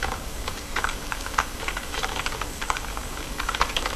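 Computer keyboard being typed on: quick, irregular runs of key clicks with short pauses between them.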